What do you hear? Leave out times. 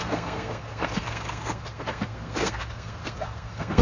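Scattered light clicks, taps and knocks of hand tools as a mechanic works in a car's engine bay, over a low steady hum.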